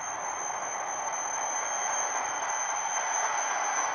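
Spirit box radio static: a steady white-noise hiss played through the Portal Box speaker, with a steady high-pitched whine over it that slowly grows a little louder. The investigators put this constant squeal down to too much reverb on the Portal Box.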